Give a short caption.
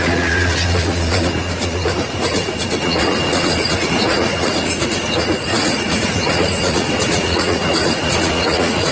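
Bangladesh Railway intercity passenger coaches passing close by, wheels clattering steadily over the rail joints with a continuous rumble.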